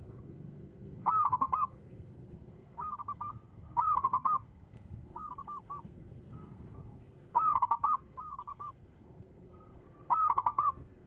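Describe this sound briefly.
Zebra dove (perkutut) cooing.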